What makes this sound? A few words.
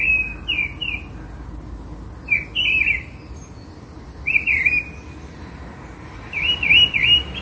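bird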